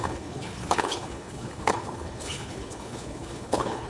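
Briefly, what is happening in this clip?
Tennis rally.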